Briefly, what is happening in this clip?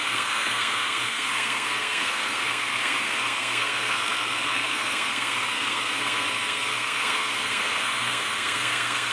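Electric food processor running steadily at full speed, shredding almeirão (chicory) leaves as they are pushed down the feed tube.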